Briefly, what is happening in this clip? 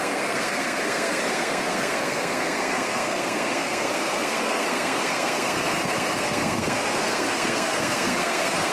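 Ocean surf breaking and washing up a sandy beach.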